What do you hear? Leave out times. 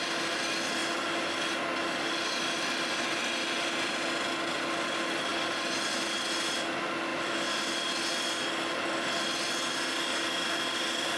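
Wood lathe turning a segmented wooden vase while a long-handled turning tool cuts into it: a steady rasping cutting noise over the lathe's hum.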